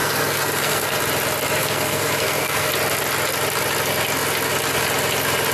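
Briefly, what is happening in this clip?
Portable hydraulic power unit running steadily with an engine-like drone, turning a Crossley 24-inch gillnet lifter on slow, with faint irregular clicking from the lifter's turning mechanism.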